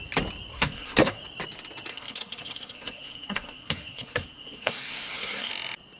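Footsteps on wooden porch boards: quick knocks about every 0.4 s for the first second or so, then a few scattered steps, over a steady high chirring of insects. A short rush of noise near the end cuts off abruptly.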